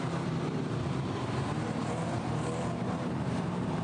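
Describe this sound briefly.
Several pre-1970 banger cars' engines revving hard together, rising and falling as they push and ram one another in a demolition derby, with a few short crunches of impact scattered through.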